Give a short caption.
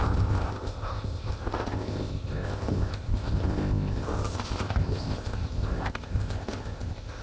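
Mountain bike rolling down a dirt trail: wind rushing over the camera microphone, tyres rolling and the bike rattling and knocking over bumps.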